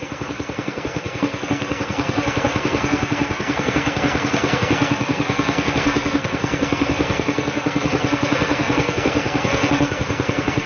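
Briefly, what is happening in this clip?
Engine of a portable circular-saw sawmill running steadily and driving the saw blade as planks are fed across the table.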